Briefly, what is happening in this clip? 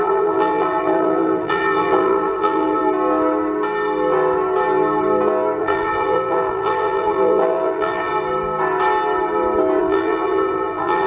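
Church bells swung a slancio (Italian style, mouths swinging up high) in the tower, several ringing together. The strokes follow one another in a steady, overlapping run over a lasting hum. The bells are cast by G. Pruneri of Grosio.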